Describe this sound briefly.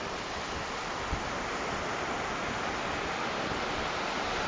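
Shallow sea surf washing in over wet sand at the water's edge, a steady rushing that grows slightly louder.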